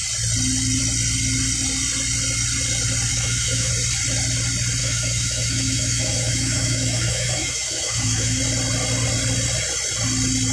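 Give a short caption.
Excavator's diesel engine running with a steady low hum, dropping out briefly a few times, under a constant rushing hiss like running water.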